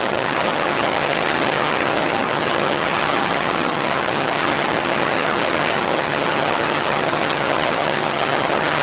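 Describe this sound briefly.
A fast, muddy river running over rapids and boulders, a steady unbroken rush of whitewater.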